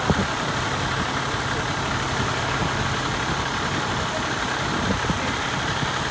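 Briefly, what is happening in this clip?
Fire truck engine idling steadily, a constant low hum under a wash of even noise.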